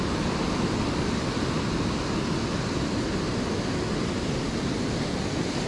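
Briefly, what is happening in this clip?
Ocean surf breaking and washing up a sandy beach, with wind rumbling on the microphone.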